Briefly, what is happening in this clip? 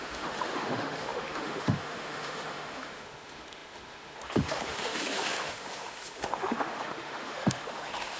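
Canoe paddling.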